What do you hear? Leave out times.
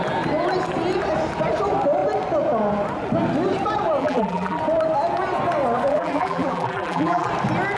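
A large stadium crowd: many voices talking and calling out at once, loud and continuous, with no single voice standing out.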